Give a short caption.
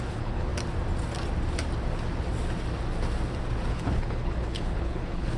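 Steady low mechanical hum, with a few faint clicks over it.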